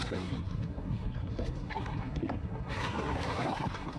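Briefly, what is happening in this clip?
A fishing boat's motor running steadily at trolling speed, a low rumble mixed with wind and water noise.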